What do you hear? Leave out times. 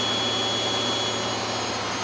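Samsung WF8804RPA front-loading washing machine in its final spin: a steady high motor whine over a low hum, with a few sharp clicks from the drum.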